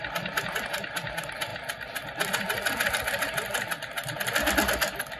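Sewing machine stitching steadily in a fast, even rhythm of needle strokes, doing free-motion ruler quilting along the edge of an acrylic template.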